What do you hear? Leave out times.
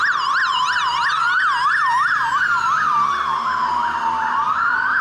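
Traffic noise.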